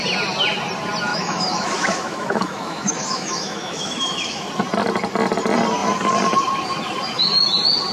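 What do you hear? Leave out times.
Several wild birds calling: quick falling chirps and thin whistled notes.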